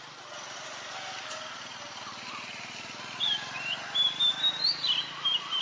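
Oriental magpie-robin singing: a little past halfway in, a quick run of sharp whistled notes, some rising and some falling, lasts to the end. A steady low hum sits underneath.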